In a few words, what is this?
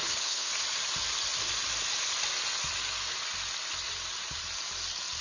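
frying meat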